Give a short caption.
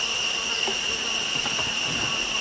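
Forest insects droning steadily at a high pitch, a continuous shrill chorus.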